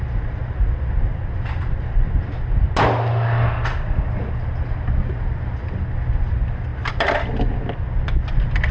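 Handgun fired in an indoor range: one loud, echoing shot a little over two and a half seconds in, with fainter sharp cracks and knocks before and after it. A steady low hum runs underneath.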